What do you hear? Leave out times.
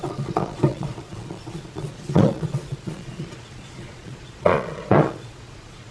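Screwdriver and small parts clicking and knocking against a chainsaw's hard plastic handle housing while a Phillips screw is backed out. Irregular light clicks.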